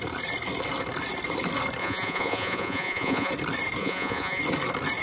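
Hand-cranked piston ring filer grinding steadily, its abrasive wheel shaving the end of a piston ring to widen the ring's end gap to spec.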